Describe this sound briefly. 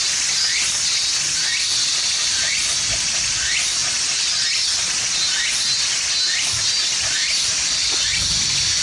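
Cicadas singing in the summer trees, including minmin cicadas and tsukutsukuboshi.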